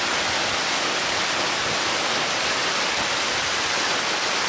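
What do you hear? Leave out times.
Small waterfall pouring off a rock ledge into a pool: a steady rush of falling water.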